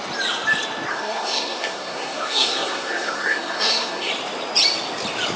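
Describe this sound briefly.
Many birds chirping and calling in short, scattered notes over a steady high-pitched hiss.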